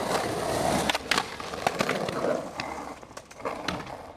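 Skateboard wheels rolling over concrete paving, with a few sharp clacks of the board about one to two seconds in. The rolling dies down after about two and a half seconds, leaving scattered light ticks.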